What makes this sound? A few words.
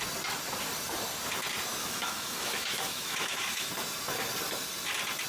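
baking trays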